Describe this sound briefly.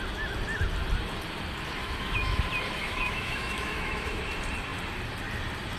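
Outdoor ambience with faint bird chirps.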